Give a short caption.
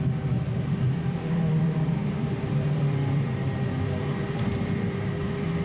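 Trolza-5265.00 Megapolis trolleybus heard from inside its cabin while moving: a steady whine from its electrical equipment over a lower drone that rises and falls, with road and tyre noise.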